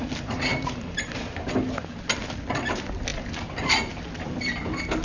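Large hand-cranked geared winch being turned under load, hauling a boat up a slipway: irregular metallic clicks and clinks from the gear wheels, with short high squeaks.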